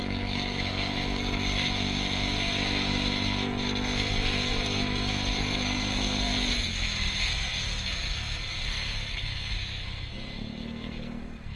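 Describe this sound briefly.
Yamaha Cygnus scooter's single-cylinder engine running under way, with rushing wind.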